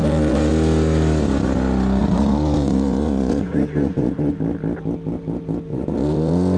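1970 Mazda RX2 rally car's rotary engine running with small blips of the throttle. After a cut about three and a half seconds in, it idles in a choppy pulse about five times a second, then revs up and back down as the car pulls away.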